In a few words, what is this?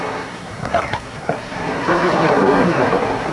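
ocean waves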